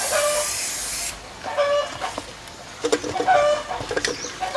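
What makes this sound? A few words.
spray paint can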